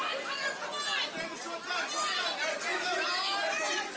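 Several voices talking and calling out at once, overlapping without a break: spectators' chatter around a wrestling mat in a large room.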